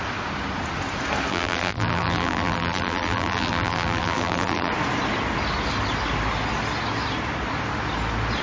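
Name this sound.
road traffic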